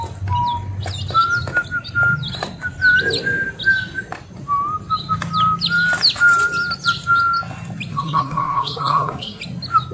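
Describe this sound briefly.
A brood of week-old chicks peeping continuously.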